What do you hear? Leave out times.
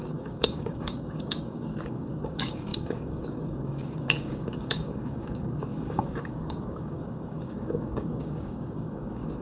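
Close-up biting and crunching of dry, chalky clay chunks: irregular sharp crunches throughout.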